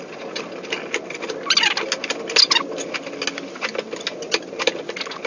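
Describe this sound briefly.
Irregular clicks, taps and light rattles of a car's fuel pump and sending-unit assembly, with its wiring and fittings, being handled and worked down into the fuel tank opening.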